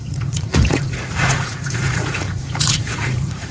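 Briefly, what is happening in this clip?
Wet fishing net hauled by hand over a wooden boat's gunwale: water trickling and sloshing off the net, with scattered sharp knocks of net and gear against the hull over a faint steady low hum.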